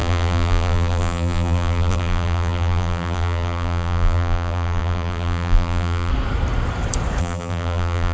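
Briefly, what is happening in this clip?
MN82 scale RC pickup truck driving over dry pine needles, a steady low noise.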